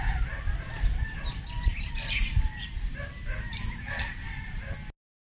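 Domestic chickens calling, a few short calls, over a low rumble; the sound cuts off suddenly near the end.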